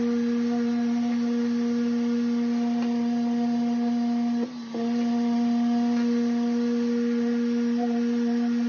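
Electric random orbital sander with a dust-extraction hose, running at a steady pitched hum while sanding dried body filler on a car's door sill. It falters briefly about four and a half seconds in.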